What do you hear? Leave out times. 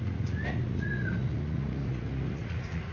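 A steady low rumble like a nearby engine or traffic.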